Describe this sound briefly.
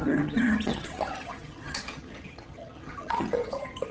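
Ducklings paddling and splashing in shallow water in a plastic tub.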